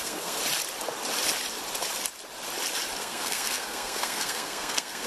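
Shallow, fast river (the North Fork of the Virgin River) running over a rocky bed: a steady rushing hiss of moving water, dipping briefly about two seconds in.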